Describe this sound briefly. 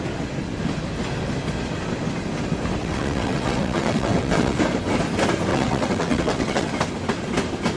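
Freight train of covered hopper cars rolling steadily through a crossing: a continuous rumble of steel wheels on rail, with many short clicks as the wheels pass over rail joints.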